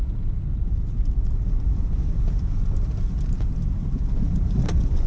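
Car driving along a rough dirt field track, heard from inside the cabin: a loud, steady low rumble of engine and tyres that starts abruptly a moment in, with an occasional light knock or rattle.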